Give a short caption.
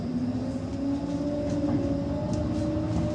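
A tram's traction motors whine, the pitch rising slowly and steadily as the tram accelerates, over a steady running rumble, heard from inside the passenger car.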